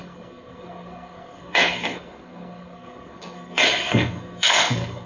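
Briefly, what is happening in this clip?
Kitchen knife cutting dough into pieces, the blade knocking sharply on the hard counter a few times.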